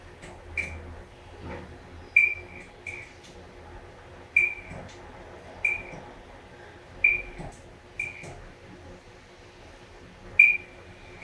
Sound effects > Objects / House appliances
The sound of a damaged fluorescent capacitor trying to turn on the light.